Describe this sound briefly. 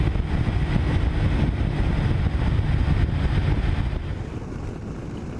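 Onboard riding sound of a Triumph Daytona 1000 at road speed: wind rushing over the microphone, with the bike's four-cylinder engine running underneath.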